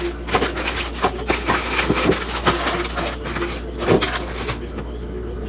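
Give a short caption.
Plastic-wrapped cheese packages rustling and crinkling as they are handled and set into a clear plastic fridge drawer, with irregular clicks and knocks against the drawer.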